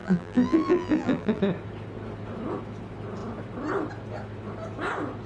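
Several Great Dane puppies calling out excitedly over their first solid food: a quick run of short high calls in the first two seconds, then single calls about once a second.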